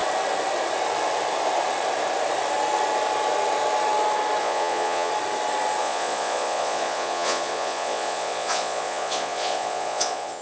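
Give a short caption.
Milling machine running.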